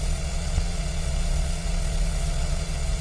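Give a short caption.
Steady electrical mains hum on the audio line, a low buzz with a faint hiss over it and no program sound.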